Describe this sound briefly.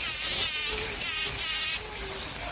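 Bumblebee buzzing in short, repeated bursts while it forages in a rose flower, the pitch of each burst quickly sliding.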